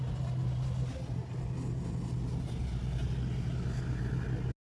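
A steady low engine drone over background noise, which cuts off suddenly about four and a half seconds in.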